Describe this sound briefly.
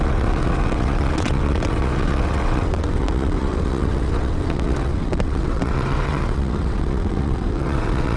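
Yamaha R15M's single-cylinder engine running at highway speed through an SC Project full-system aftermarket exhaust. The loud exhaust note shifts in pitch several times as the throttle is eased and the bike slows a little.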